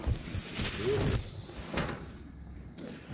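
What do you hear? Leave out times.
Clear plastic bag crinkling and rustling in irregular bursts as hands open it and rummage through it.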